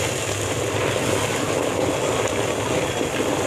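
Roasted semolina hissing and bubbling in a steel pan with water just added, while a wooden spoon stirs it steadily.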